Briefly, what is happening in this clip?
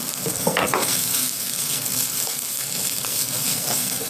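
Sliced onion, carrot and garlic frying in oil in a pan with a steady sizzle, stirred with a wooden spatula that scrapes and knocks against the pan now and then.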